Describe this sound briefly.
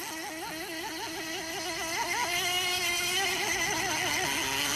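JAE Outrigger radio-controlled boat's Go .28 glow engine running at high revs, a buzzing whine that wavers and glides up and down in pitch. It swells and fades in loudness several times as the boat runs back and forth across the water.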